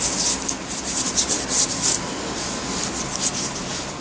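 Hands rubbing together, working homemade Vaseline into the skin: soft, quick scratchy strokes, about four or five a second, that fade out about two seconds in.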